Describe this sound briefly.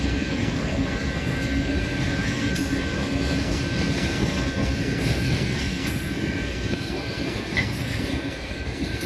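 Freight train of tank cars rolling past: a steady rumble of steel wheels on rail with clicks over the joints and a thin steady high tone.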